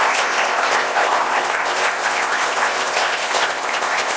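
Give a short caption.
Audience applauding: many hands clapping at once, starting abruptly and holding steady.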